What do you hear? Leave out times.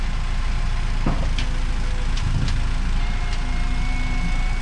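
Caterpillar 416C backhoe's diesel engine running steadily under load as it pushes a dump truck onto a trailer, with scattered knocks and a few short whines.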